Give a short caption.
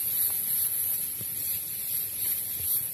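Nylon sleeping bag and its stuff sack rustling and crinkling as they are handled, with a few sharp clicks.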